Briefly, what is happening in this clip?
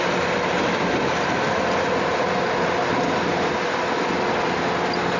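Kubota DC-105X rice combine harvester running steadily as it cuts ripe rice, its diesel engine and threshing machinery making a loud, even mechanical noise.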